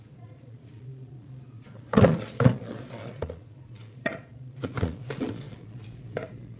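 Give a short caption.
Clinks and knocks of a metal basin and cleaver being handled while a coconut is turned over the basin.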